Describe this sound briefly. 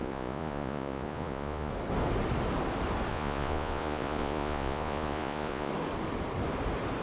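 Fast river water rushing and churning past a concrete wall below the dam's compensating gates, the river running unusually high and fast.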